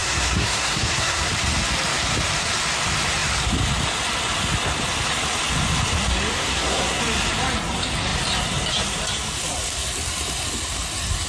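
Vegetables and meat frying in a cast-iron kazan over a wood fire, with a steady sizzle.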